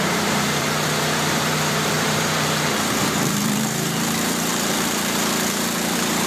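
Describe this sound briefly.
Miller Bobcat 250 NT welder/generator's 20 hp engine, its carburetor freshly cleaned, starting and running.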